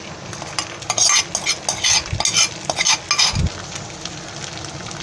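A steel spoon scraping and clinking against a frying pan for a couple of seconds from about a second in, over a steady sizzle of paneer masala cooking in the pan. A dull knock comes about three and a half seconds in.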